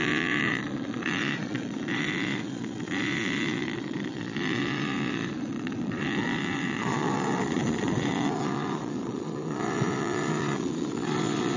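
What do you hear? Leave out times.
Small 49cc petrol engine of a kids' mini ATV running while it is ridden.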